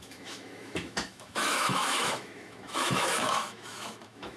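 Two scraping rubs of just under a second each, close together, with a few light clicks and knocks around them.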